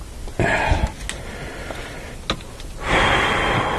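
Cordless impact driver running in two bursts, a short one about half a second in and a longer one with a thin steady whine from about three seconds, loosening the clamp bolt on the blower motor's mounting band.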